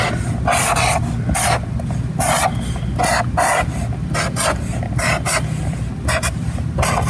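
Felt-tip Sharpie marker drawn across paper in quick short strokes, about two a second, as sun rays are sketched.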